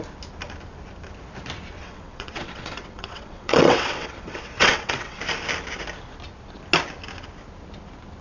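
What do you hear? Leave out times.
Wire being bent and tied by hand and with pliers: scattered clicks, ticks and scrapes of metal wire.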